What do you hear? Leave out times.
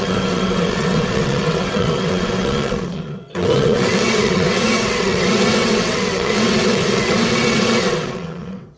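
Countertop blender running under load, blending chopped red onion, lemons and ginger with water.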